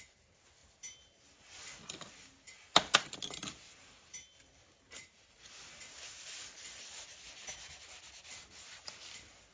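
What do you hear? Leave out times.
Drawing tools rubbing and scratching across sketchbook paper as marks are scribbled and smeared in. A few sharp knocks break in.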